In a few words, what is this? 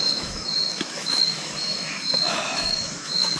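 cricket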